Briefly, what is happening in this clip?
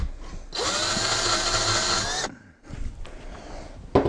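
Electric drill on low speed turning a reamer as it is drawn back out of a steel VW Beetle door hinge clamped in a vise, the last step after reaming the hinge pin hole.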